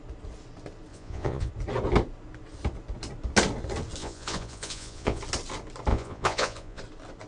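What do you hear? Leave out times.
Trading-card packs and cards being handled on a tabletop: irregular sharp clicks and taps.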